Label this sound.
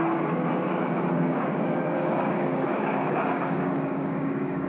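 backup alarm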